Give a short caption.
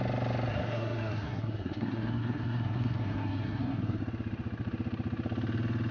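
ATV engine running while the quad bike is driven over sand.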